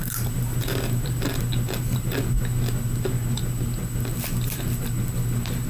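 A person chewing a dry-roasted whole black bean, with irregular crisp crunches.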